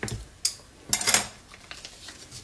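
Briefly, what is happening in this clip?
Paper wrapper crinkling and tearing as it is peeled off a small tin of tuna pâté, in bursts of crackling.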